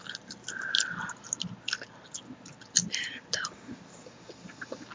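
Chewing gum close to the microphone: irregular wet clicks and smacks of the lips and gum, a few each second.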